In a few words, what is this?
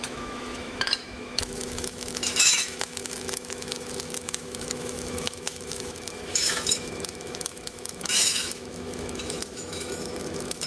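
blacksmith forging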